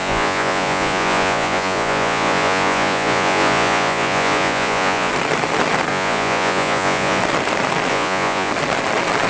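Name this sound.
chicken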